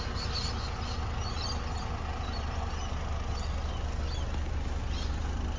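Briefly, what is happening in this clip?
2020 Isuzu FSR truck's 260-horsepower intercooled turbo-diesel idling steadily, heard from inside the cab. It is a nice, quiet idle.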